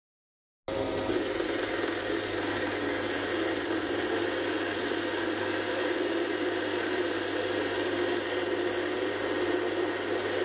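Sieg C3 mini lathe running and taking a turning cut in a steel bar with a hand-ground high-speed steel tool that has a chip-breaker step; a steady machining sound with a low hum that starts about half a second in.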